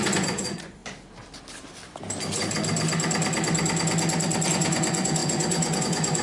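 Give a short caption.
Electric sewing machine running with a fast, even stitching rhythm.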